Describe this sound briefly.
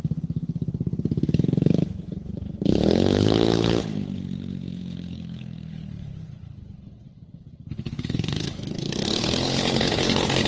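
1980 Honda XL250S single-cylinder four-stroke engine running with an open exhaust pipe and no muffler, revving up and down.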